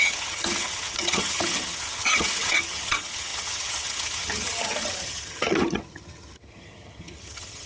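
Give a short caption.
Chopped vegetables sizzling in a metal pan over a medium gas flame, with a metal spoon scraping and clinking against the pan as they are stirred.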